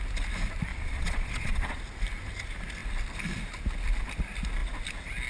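Feet wading and sloshing through deep, wet mud, with irregular soft steps and a steady low wind rumble on the microphone.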